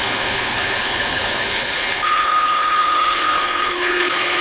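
Tormach CNC mill spindle running a T-slot cutter through a brass part, a steady machining noise. About two seconds in the low hum drops out and a steady high whine takes over.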